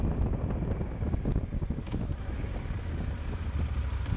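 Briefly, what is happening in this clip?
Wind buffeting the microphone of a camera on a moving motorcycle, mixed with the running of the Yamaha Super Tenere XT1200ES's parallel-twin engine.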